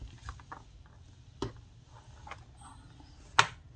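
Clear acrylic stamp block rubbed with a tissue, with a few light taps, then a sharp click about three and a half seconds in as the block is set down on the wooden tabletop.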